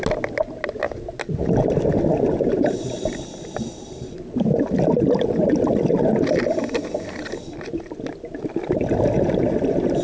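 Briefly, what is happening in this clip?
Scuba diver breathing underwater through a regulator.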